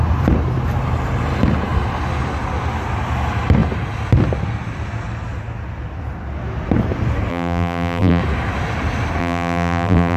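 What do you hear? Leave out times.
Aerial firework shells bursting.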